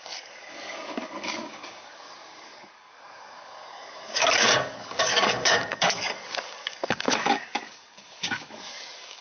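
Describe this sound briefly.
Irregular scrapes, rubs and knocks of hands and tools working on an air handler's sheet-metal cabinet and drain pan.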